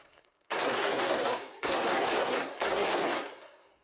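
Perun X16 rifle with a 3D-printed lower receiver firing three rapid strings of shots, starting about a second in and ending a little after three seconds, loud enough to clip. The rifle keeps cycling shot after shot, the printed lower holding up under fire.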